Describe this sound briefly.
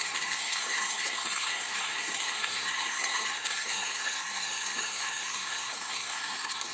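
Water jetting from a PVC inlet pipe into a plastic water drum, a steady rushing splash as the tank fills.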